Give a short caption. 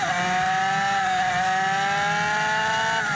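Yamaha TW125's single-cylinder four-stroke engine pulling the bike along, heard from onboard.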